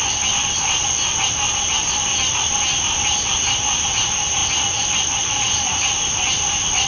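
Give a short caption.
Night chorus of crickets and other insects: steady high trilling at several pitches.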